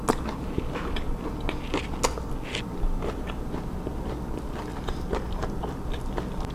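A person chewing a mouthful of sprout sandwich on soft, lightly toasted flatbread with the mouth closed. The chewing comes through as many small, irregular clicks and crunches, picked up close by a clip-on lapel mic.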